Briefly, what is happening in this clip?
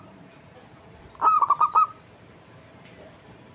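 Zebra dove (perkutut) singing.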